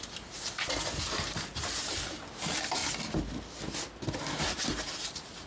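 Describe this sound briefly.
A cardboard shipping box being unpacked by hand: packing tape slit, flaps and packing foam handled, and plastic bags of parts rustling, with scattered knocks and crinkles.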